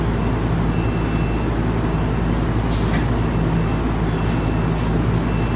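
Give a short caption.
A steady low hum and rushing background noise.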